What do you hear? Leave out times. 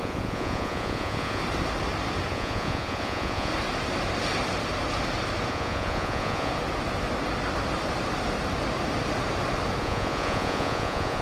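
Hybrid diesel-electric car ferry passing close.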